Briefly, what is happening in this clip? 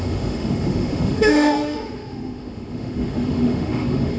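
Passenger train coaches rolling past along a station platform, a steady rumble of wheels on rail, with a high whine that slowly rises and falls.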